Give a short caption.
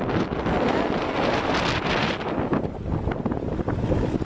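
Strong gusting wind buffeting the microphone, a loud rumbling roar throughout.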